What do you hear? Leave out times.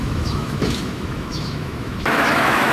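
Small birds chirping over a quiet outdoor background.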